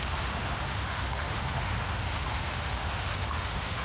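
Shallow creek water trickling steadily over a rocky bed.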